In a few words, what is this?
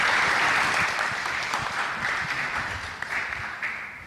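applause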